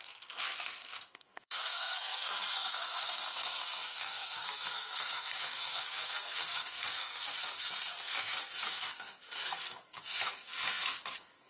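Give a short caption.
Tin-toy walking bulldog's clockwork mechanism.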